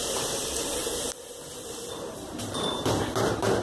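Hammer tapping small nails into the thin hardboard back panel of a chest of drawers. There is a single sharp click about a second in, then about six quick taps in the last second or so, getting louder.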